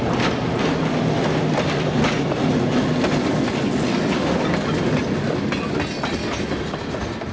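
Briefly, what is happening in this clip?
Diesel locomotive hauling a few freight cars approaches and passes close by, its engine running steadily under the rumble of the train, with the wheels clicking over rail joints.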